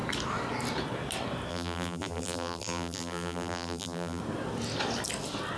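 Close-up chewing of a mouthful of vegetable biryani, with scattered soft wet clicks and smacks of the mouth, and fingers squishing rice on a steel plate.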